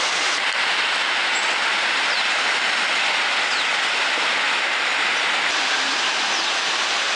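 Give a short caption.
Waterfall pouring into a rock pool: a steady rushing and splashing of water.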